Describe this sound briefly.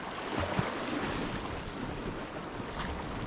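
Sea swell washing and breaking against a rocky shore, with wind buffeting the microphone.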